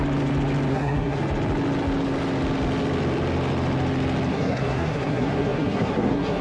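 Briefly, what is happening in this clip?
Light helicopter flying low overhead, a loud steady engine and rotor drone whose pitch drifts slightly as it moves.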